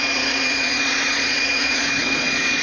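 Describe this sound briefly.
Handheld leaf blower running steadily with a constant whine, blowing sawdust off a driveway.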